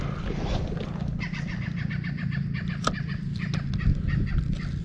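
A bird calling in a rapid run of repeated notes, with one sharp click about three seconds in.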